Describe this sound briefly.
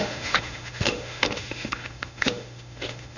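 Irregular light clicks and knocks of a rigid plastic phone-case belt clip being handled against a glass tabletop.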